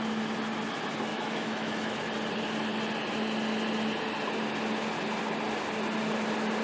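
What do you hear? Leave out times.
Hunter railcar diesel multiple unit pulling away under power: its diesel engines run with a steady hum, slowly growing a little louder.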